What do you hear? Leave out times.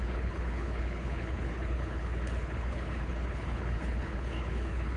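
A moving MARC commuter train heard from inside the passenger car: a steady low rumble with running noise, and a couple of faint clicks.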